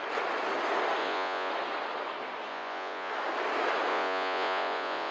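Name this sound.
lake waves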